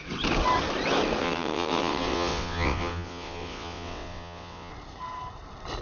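Arrma Mojave 4S brushless RC truck being driven on a 5S battery: the motor whines, with pitch rising under throttle about two and a half seconds in and again at the end, over tire and wind noise.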